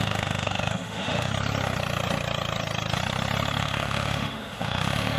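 Tractor engine running steadily, dipping briefly about a second in and again near the end.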